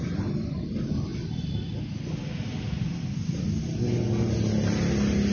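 Low, steady rumble of road traffic on a wet street, with a steadier engine-like hum coming in about four seconds in.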